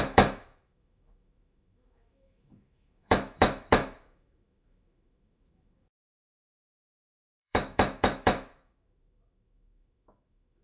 180604 Door knocks, brass knocker, foley
Various knocks with brass knocker on wooden front door of house.
door, foley, brass, knocker